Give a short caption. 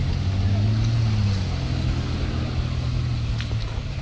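Low-revving engine of a Suzuki Samurai 4x4 pulling up a dirt track.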